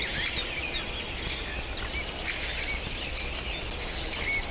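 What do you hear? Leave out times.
Many songbirds singing and calling at once, a dense run of short chirps and warbling phrases, over a steady low rumble.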